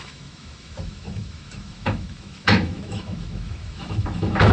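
Heavy steel stabilizer hitch being lifted and pushed into a truck's receiver tube, metal knocking and clanking against metal a few times, the loudest knock near the end.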